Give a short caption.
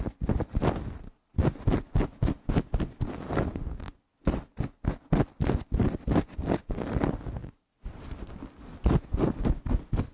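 Long acrylic nails scratching fast through hair and over the scalp close to the microphone.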